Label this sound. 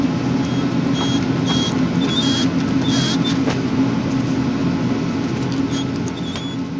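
cordless drill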